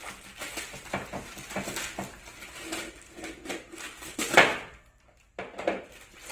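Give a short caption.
Orange plastic shipping pouch rustling and crinkling as it is handled and pulled off a white plastic pot.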